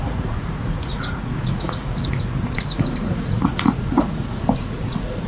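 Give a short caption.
Brahma hen clucking low while her newly hatched chicks peep in short, quick runs of high calls.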